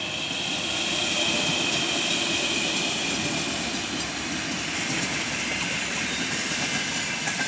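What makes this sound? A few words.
freight train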